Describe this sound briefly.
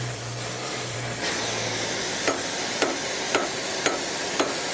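Gas torch flame hissing steadily as it heats a small steel piece for bending.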